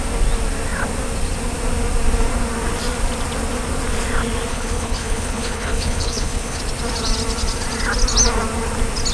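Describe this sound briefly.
A flying insect buzzing steadily close by.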